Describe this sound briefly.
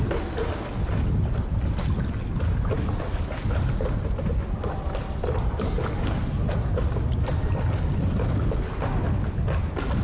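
Water splashing and lapping around a stand-up paddleboard as the paddle dips and pulls, many small splashes in an irregular run, over steady wind noise on the microphone.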